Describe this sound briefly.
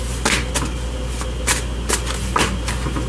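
Tarot cards being handled and laid onto a spread on a wooden table: about a dozen light, irregular card clicks and slaps.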